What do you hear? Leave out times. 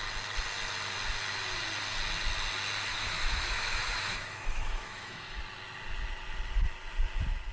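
AlgoLaser DIY Kit MK2 diode laser cutting plywood: its air-assist pump blows a steady hiss while the gantry's motors give faint rising and falling whirs as the head traces curves.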